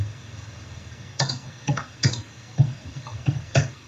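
Computer keyboard being typed on: several separate, irregularly spaced keystroke clicks, starting about one and a half seconds in.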